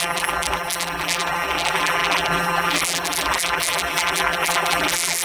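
Paintbrush scrubbing and dabbing a thin black acrylic wash onto rough plaster rock castings: a continuous scratchy rustle with small irregular strokes.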